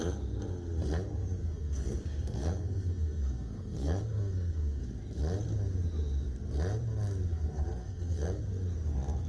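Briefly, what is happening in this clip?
Several folkrace cars racing around the track, their engines repeatedly revving up and dropping back as they accelerate and change gear, several engine notes overlapping.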